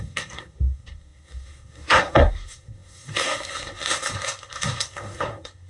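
Knocks and handling noise from flat-pack shelf parts, wooden arch frames and white panels, being moved and bumped together. There is a loud knock about two seconds in, then a couple of seconds of rustling and light clicking as the parts are handled.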